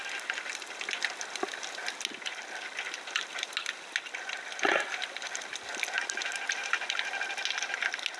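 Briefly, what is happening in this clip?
Underwater coral-reef crackle: a dense, irregular patter of sharp clicks, typical of snapping shrimp, over a steady hiss of water.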